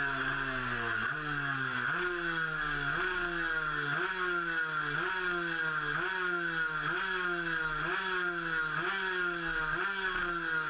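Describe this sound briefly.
Cagiva Mito 125's two-stroke single-cylinder engine running while riding at low speed.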